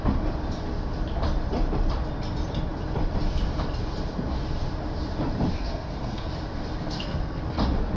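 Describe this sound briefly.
Inside a KiHa 110-series diesel railcar on the move: a steady rumble with the clatter of wheels over rail joints.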